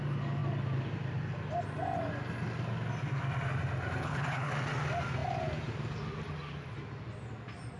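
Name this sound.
dove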